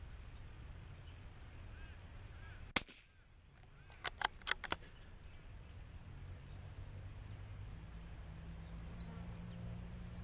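A single .22LR rifle shot, a sharp crack about two and a half seconds in, followed about a second later by four quick clicks of the bolt being worked to reload.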